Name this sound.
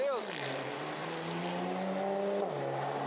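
car engine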